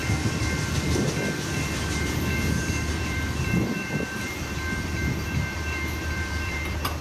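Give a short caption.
Double-stack intermodal freight train rumbling away.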